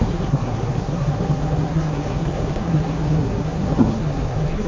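Steady low hum with a rushing noise from the kitchen's background machinery, unchanging throughout. About four seconds in there is one light tap, as a momo is set down on the perforated steel steamer plate.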